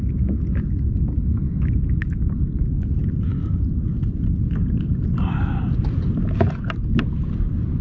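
Steady low rumble of wind on the microphone, with scattered light clicks and taps from handling a small fluke and the hook in the angler's lap.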